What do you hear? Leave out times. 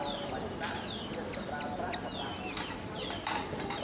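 Night ambience: insects keep up a steady high-pitched drone, with repeated short falling chirps above faint wavering lower calls.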